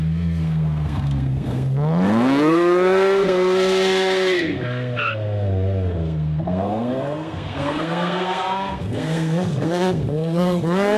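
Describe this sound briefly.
Rally car engines revving hard, their pitch climbing and dropping again and again with gear changes and throttle lifts.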